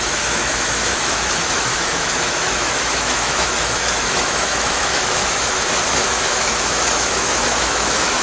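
Model freight cars rolling along the track: a steady rolling hiss of many small wheels on rail, with a sharp click near the end.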